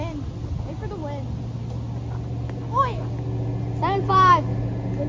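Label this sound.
engine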